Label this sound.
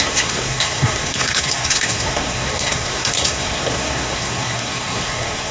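food can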